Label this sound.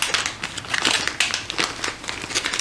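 plastic bag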